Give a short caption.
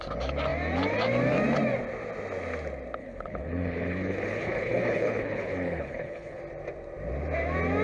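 Lada Niva 4x4's four-cylinder petrol engine revving hard in repeated rising surges as it tries to climb out of a muddy stream, wheels spinning in the mud.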